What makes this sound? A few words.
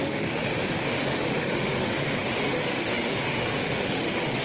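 freight train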